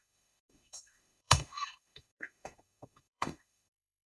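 Computer keyboard keys being pressed one at a time: about eight separate sharp clicks spread over a few seconds, the loudest about one and a half seconds in.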